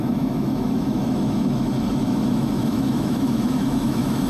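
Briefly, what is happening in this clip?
Steady engine and airflow roar of a chase aircraft heard from inside its cabin in cruise flight, strongest in its low hum, with no change in power.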